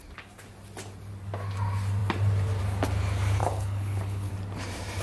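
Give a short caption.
Metal tools clattering and knocking as a tool chest drawer is rummaged.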